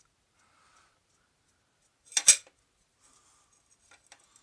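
A metal wind-generator housing being handled on a wooden table: one sharp knock and clatter about halfway, then a few light clicks as hands work at its back cover.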